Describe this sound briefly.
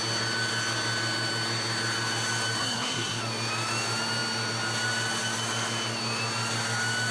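Bissell PowerForce upright vacuum cleaner running through its hose and handheld brush tool on upholstery: a steady motor hum and whine.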